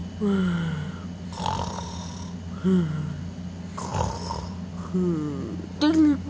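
A person's voice making mock snores in play: a string of short voiced snores, each sliding down in pitch, about one a second, some with a breathy rush of air.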